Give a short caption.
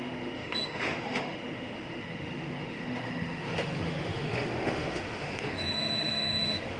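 Canon imageRUNNER 2525 copier running a copy job, a steady mechanical whir with a few sharp clicks as the paper is fed through, here without jamming.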